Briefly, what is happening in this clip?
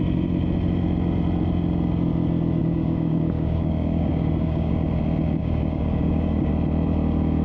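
Dirt bike engine running steadily under way, heard up close from the rider's seat, with its pitch and loudness holding nearly constant at a cruising speed.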